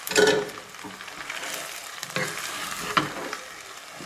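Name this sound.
frying pan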